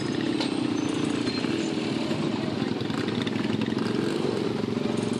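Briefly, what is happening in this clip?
A line of small motorcycles riding slowly past one after another, their engines running together in a steady, continuous sound.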